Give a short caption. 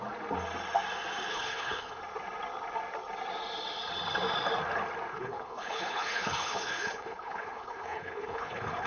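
Scuba diver breathing through a regulator, heard underwater.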